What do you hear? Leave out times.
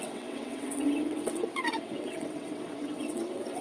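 Petrol being poured from a plastic jerry can into a Victa lawn mower's fuel tank, gurgling, with its pitch rising in slow glides again and again as the tank fills.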